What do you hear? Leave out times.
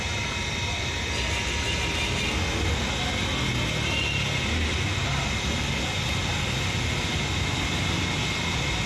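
Street traffic: motorcycle and other vehicle engines running and passing.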